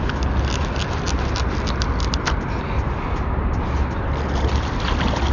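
Steady low rumble of wind on the microphone, with irregular sharp clicks and ticks from the fishing reel and rod as a hooked catfish is reeled in to the bank.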